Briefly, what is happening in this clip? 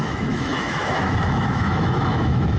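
Jet engines of an American Airlines airliner at takeoff thrust as it lifts off and climbs away: a loud, rough rumble.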